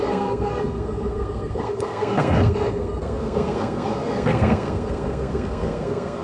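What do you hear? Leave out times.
FDM 3D printer printing: its stepper motors whine in pitches that shift and glide as the print head moves, over a steady fan hiss, with a few faint clicks.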